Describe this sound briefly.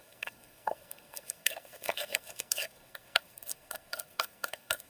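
Metal spoon clinking and scraping against a mortar while stirring a chili dipping sauce.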